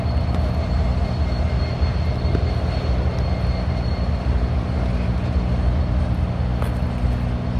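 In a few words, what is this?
freight train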